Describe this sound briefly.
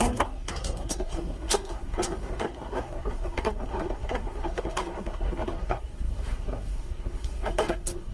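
Irregular metallic clanks and knocks as hose couplings are handled and fitted to the stainless-steel valve fittings of a tanker trailer, over a steady low rumble.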